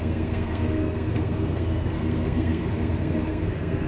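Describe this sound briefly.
Tractor engine running steadily under load, with an even drone, heard from inside the cab while driving and spraying through a standing crop.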